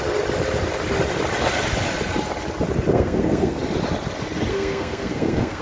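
Small waves washing up onto a sandy beach and spreading as foam, under wind buffeting the microphone.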